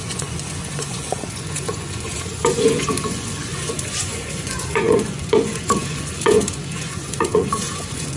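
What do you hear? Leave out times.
Chopped onions sizzling in hot oil in a clay handi, stirred with a wooden spoon that clicks and scrapes against the pot.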